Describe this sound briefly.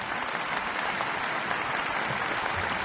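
Applause.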